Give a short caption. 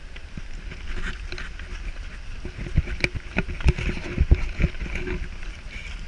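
Footsteps of a person walking, with wind buffeting the camera microphone.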